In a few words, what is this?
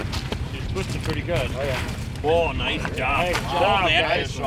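voices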